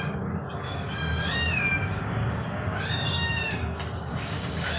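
A cat meowing three times, each call rising and then falling, over the steady sizzle of marinated fish frying in shallow oil on a large tawa.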